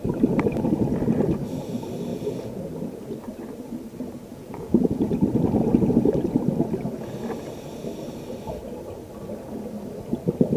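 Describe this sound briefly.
Scuba breathing heard underwater.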